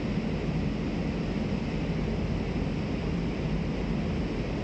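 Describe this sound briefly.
Steady, loud engine drone mixed with rushing water, heard from a boat running close beside a moving container ship's hull.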